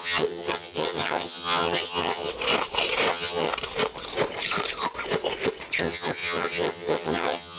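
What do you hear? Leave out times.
Close-miked crunching and chewing of soft, snowy shaved ice dusted with matcha powder: a dense, rapid crackle of bites that does not let up. A metal spoon scrapes and scoops ice in a plastic tub between mouthfuls.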